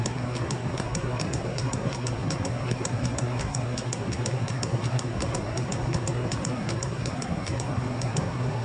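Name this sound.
ticking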